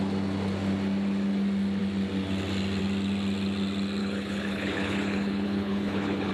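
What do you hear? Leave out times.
A John Deere 1025R compact tractor's three-cylinder diesel running steadily with its mower deck and leaf-collection blower engaged, a steady hum under a rushing hiss.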